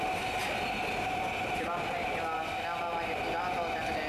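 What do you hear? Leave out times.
Electric commuter trains running past on the station tracks.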